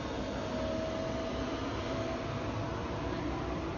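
Steady low mechanical rumble with a faint steady hum above it, the background noise of running machinery or a vehicle.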